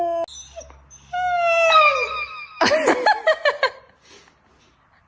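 Siberian huskies vocalizing: a steady held howl that breaks off about half a second in, then a long howl sliding down in pitch, then a quick string of about eight short yips.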